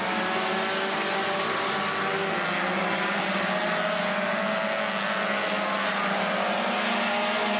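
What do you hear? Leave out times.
A pack of front-wheel-drive compact race cars running on a dirt oval. Several engines rev at once and rise and fall in pitch as the cars go through the turns and down the straights.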